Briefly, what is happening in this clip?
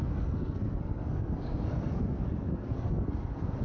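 Wind buffeting a helmet-mounted camera's microphone while cycling, over city traffic noise.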